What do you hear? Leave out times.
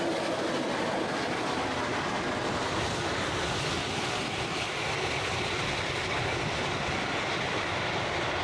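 Steam-hauled vintage train running along the track: a steady rushing rumble.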